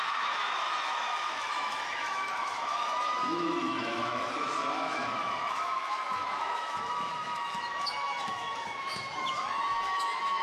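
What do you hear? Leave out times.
Basketball game in a gym: a ball bouncing on the court and sharp clicks among players' and fans' voices that echo in the hall.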